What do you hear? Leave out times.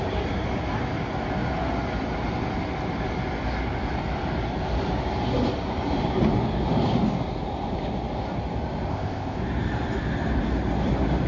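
MTR A-train running at speed, heard from inside the passenger car: a steady rumble of wheels on the track.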